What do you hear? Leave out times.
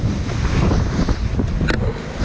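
Heavy wind buffeting on the microphone and water spray as an aluminum bass boat runs fast through chop.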